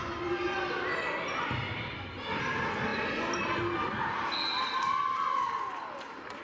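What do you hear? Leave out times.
Volleyball rally in a gymnasium: the ball smacked by players' hands and forearms, with shouted calls from players and crowd voices in the hall.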